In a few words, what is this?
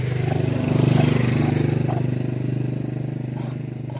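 vehicle engine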